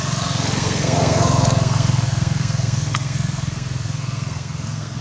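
A motor vehicle's engine passing by: a low drone that grows louder, is loudest about one and a half seconds in, then slowly fades.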